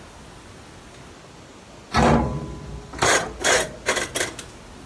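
A sudden loud knock with a brief ring about two seconds in, then several lighter knocks and rattles: a washing machine's lid and controls being handled as it is started.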